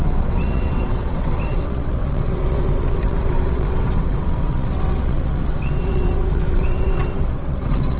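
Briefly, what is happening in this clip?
Kubota SVL75-2 compact track loader's diesel engine running steadily as its rock bucket digs a boulder out of sod.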